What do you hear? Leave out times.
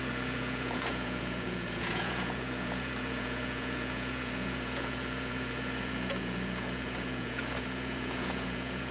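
Neuson 6003 excavator's diesel engine running steadily, with scattered knocks and a few brief hisses.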